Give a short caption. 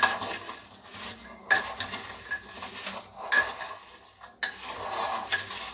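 A spoon clinking and scraping against a ceramic bowl while crisp fried potato pieces are tossed with spices.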